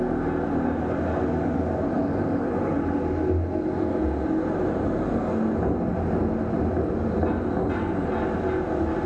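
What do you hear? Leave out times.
Experimental electroacoustic performance: a loud, steady drone of layered held tones over a deep rumble.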